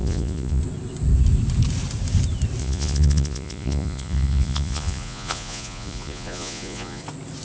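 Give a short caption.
Wind buffeting the microphone.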